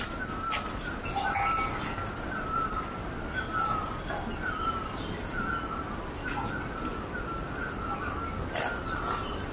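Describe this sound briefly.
Insects trilling steadily in a high, rapidly pulsing drone.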